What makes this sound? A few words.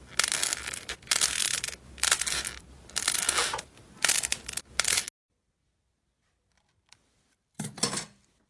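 stress ball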